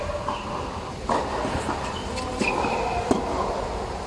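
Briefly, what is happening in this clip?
Tennis balls being struck by rackets and bouncing on a hard court.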